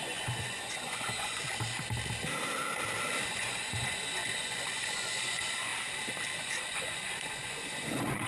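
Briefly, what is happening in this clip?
Scuba diver breathing on a regulator underwater.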